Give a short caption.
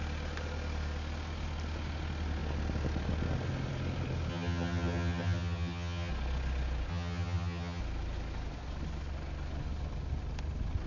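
Mitsubishi Pajero 4's 3.2 diesel engine running steadily at low speed as the SUV drives through snow, heard close to the front wheel with tyre noise in the snow.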